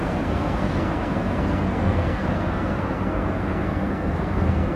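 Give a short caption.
Steady low engine drone of a passing limestone-carrier cargo ship, its diesel engine throbbing across the water with a broad rumble that holds level throughout.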